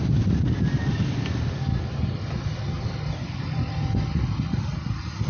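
Moving air buffeting the microphone, likely wind or fan air: a low, uneven rumble that flutters in strength, with a small click about three and a half seconds in.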